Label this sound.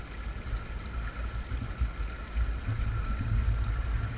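RC boat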